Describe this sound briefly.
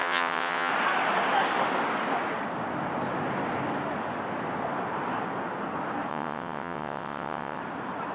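Steady noise of road traffic on the bridge's roadway below the pedestrian walkway, with nearby walkers' voices in the first part.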